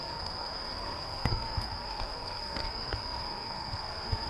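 Crickets trilling steadily, heard as one unbroken high tone, with a few faint clicks over it.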